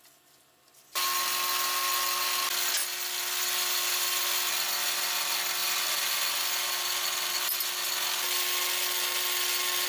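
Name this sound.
lathe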